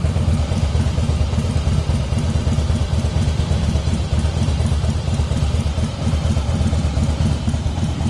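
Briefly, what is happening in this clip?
Harley-Davidson Fat Boy's V-twin engine idling steadily.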